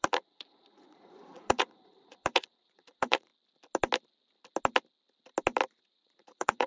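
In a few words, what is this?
clicks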